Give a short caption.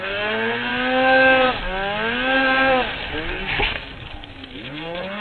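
Turbocharged two-stroke Polaris Dragon 800 snowmobile engine being ridden.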